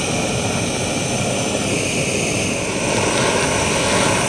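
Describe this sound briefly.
Jeweller's gas torch burning with a steady hiss as its flame heats the joint of a gold bangle, starting just after a single sharp click.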